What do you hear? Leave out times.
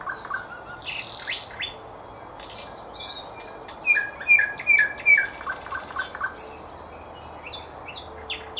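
Eastern nightingale singing.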